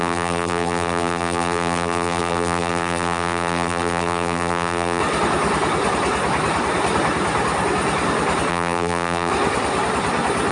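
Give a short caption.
A mobile rice mill running steadily: its diesel engine drives the belt-driven rice huller and polisher at an even, unchanging pace.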